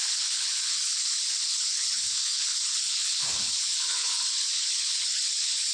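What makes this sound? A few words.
air hose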